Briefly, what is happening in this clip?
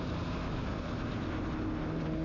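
Honda CBR1000RR's inline-four engine pulling hard through the gears.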